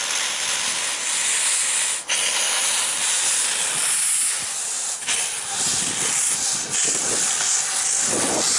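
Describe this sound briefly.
Miniature steam locomotive blowing steam from its open cylinder drain cocks as it moves off.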